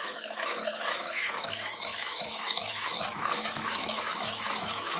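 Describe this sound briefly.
Wire whisk beating a thick sugar, ghee and curd cake batter in a stainless steel bowl: rapid, continuous scraping and swishing with the wires clinking against the metal now and then.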